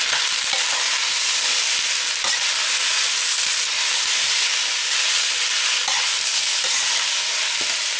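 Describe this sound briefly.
Onions, mushrooms and bell peppers sizzling in olive oil in a stainless steel pot, stirred with a spoon that knocks and scrapes against the pot now and then.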